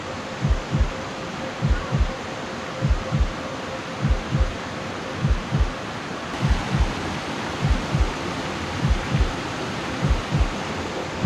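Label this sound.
creek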